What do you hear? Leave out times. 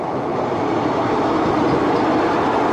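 Class 150 Sprinter diesel multiple unit passing close by.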